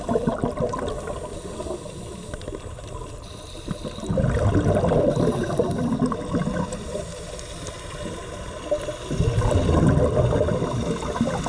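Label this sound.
scuba bubbles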